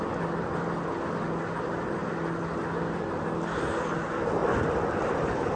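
Donzi ZR powerboat engine running at a steady pitch, a low hum under a broad rushing noise.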